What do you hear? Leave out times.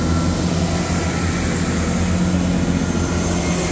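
Class 166 diesel multiple unit with its diesel engines running. It gives one short horn toot just before the midpoint.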